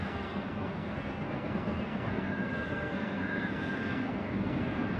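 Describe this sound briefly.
Double-stack intermodal well cars of a freight train rolling past, with the steady rumble of steel wheels on rail. A faint, thin high tone comes and goes over the rumble.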